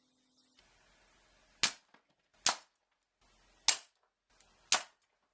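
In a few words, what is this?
dart impact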